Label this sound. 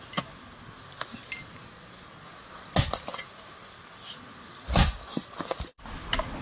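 knocking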